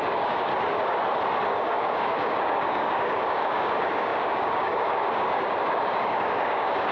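Passenger coaches of an Indian Railways express train rolling past close by: a steady rumble of steel wheels on rail with clickety-clack over the rail joints.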